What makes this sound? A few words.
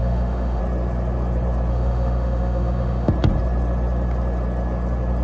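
background hum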